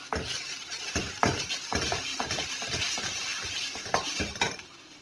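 Wooden spatula stirring and scraping sautéing onion and ginger-garlic paste around a metal kadai, with quick knocks against the pan over a soft sizzle. The stirring stops near the end.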